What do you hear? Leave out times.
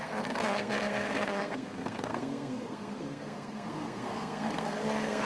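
Racing runabout jet ski engines running at high revs, their pitch dipping and rising several times as the craft corner, over the hiss of spray.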